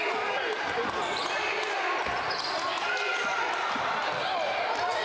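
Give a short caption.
Indoor youth basketball game: many overlapping voices of players and spectators calling out and chattering, with a basketball bouncing on the hardwood floor, all echoing in a large gym.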